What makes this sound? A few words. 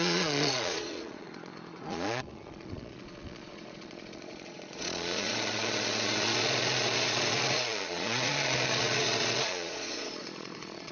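chainsaw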